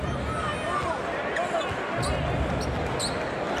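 A basketball being dribbled on a hardwood arena court, with voices in the background.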